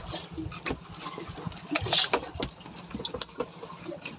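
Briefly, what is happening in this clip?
Irregular knocks and thumps of handling on an outrigger fishing boat's deck, over water sloshing against the hull.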